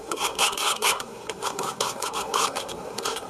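Steel shovel blade scraping and digging into gravel and soil, a quick run of short, irregular scrapes that thin out in the second half.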